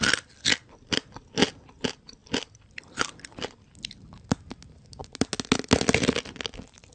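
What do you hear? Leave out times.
Close-miked chewing of whole deep-fried rice-field crabs: the crisp shells crack and crunch between the teeth in rapid, irregular crunches.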